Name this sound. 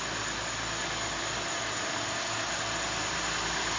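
car engine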